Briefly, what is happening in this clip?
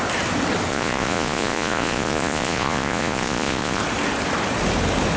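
Steady rushing outdoor noise, with faint voices murmuring in the background.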